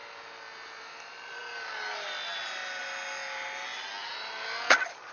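Small electric motor and propeller of a ParkZone ultra-micro P-51 Mustang RC plane buzzing in flight, getting louder about one and a half seconds in, its pitch dipping and rising as it passes. Near the end a sharp knock, then a burst of loud rustling and clattering.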